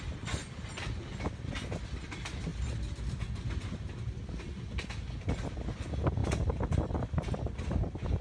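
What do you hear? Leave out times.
Freight train of tank cars rolling past at close range.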